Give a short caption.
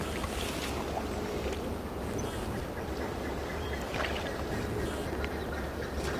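Wind buffeting the microphone, a steady low rumble, with scattered short, faint bird calls in the background.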